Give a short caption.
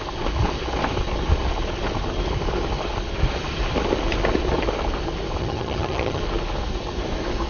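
Gravel bike rolling along a rough dirt and gravel trail: steady wind noise on the handlebar camera's microphone over the rumble of the tyres.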